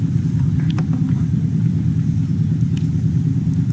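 A steady low rumble runs throughout, with a few scattered light crackles and clicks from battered frogs frying in oil in a wok over a wood fire and being stirred with a ladle.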